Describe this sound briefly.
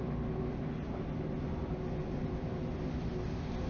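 Interior of a 1985 Mercedes-Benz O405 city bus while driving: the engine and drivetrain run steadily with a deep rumble and a whine that slowly rises in pitch.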